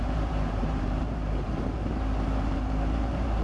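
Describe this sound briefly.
Massey Ferguson 240 tractor's three-cylinder diesel engine running steadily under load, driving a wheat thresher through its PTO shaft, with the thresher's drum running as straw is fed in.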